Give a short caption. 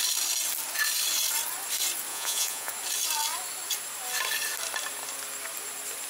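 Coarse salt crystals tipped from a spoon onto a flat grinding stone, pattering down in three short, hissy spills.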